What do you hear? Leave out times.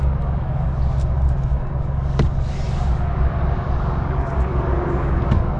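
Ford F-150 Tremor's 3.5-litre V6 EcoBoost idling, heard from inside the cab as a steady low hum. Scattered light clicks sit on top of it.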